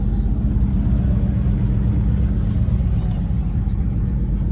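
Pickup truck engine running: a loud, steady, low drone.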